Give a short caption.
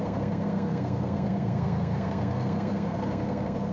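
Detroit Diesel 12V71, a two-stroke V12 diesel, running on a test stand at a steady speed.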